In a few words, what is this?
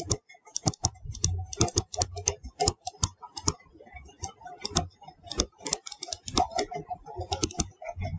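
stylus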